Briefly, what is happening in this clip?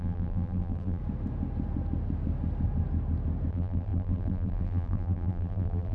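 Wind buffeting the microphone: an unsteady low rumbling flutter, with a faint steady hum beneath it.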